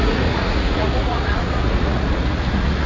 Taipei, Taiwan - Traffic noise
Traffic noise, Sony PCM D50 + Soundman OKM II